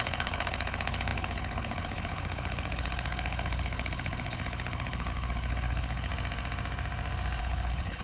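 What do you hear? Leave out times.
An engine running steadily, a low hum with no change in speed.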